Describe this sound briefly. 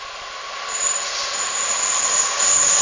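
GB Railfreight Class 66 diesel locomotive, its two-stroke V12 engine running, passing at speed with a freight train of open box wagons. The sound builds with a thin high whine, is loudest as the locomotive goes by.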